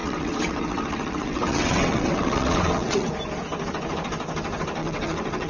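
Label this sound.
tractor engine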